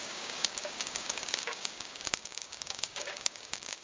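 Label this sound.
charcoal fire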